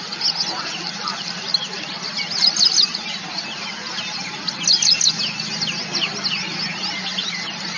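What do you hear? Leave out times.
Chorus of many small birds chirping in quick, high-pitched notes, with a few lower single calls scattered through, over a steady low hum.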